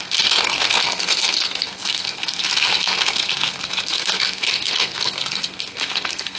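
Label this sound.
chip pouch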